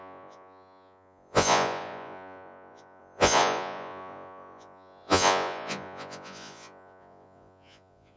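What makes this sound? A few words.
pistol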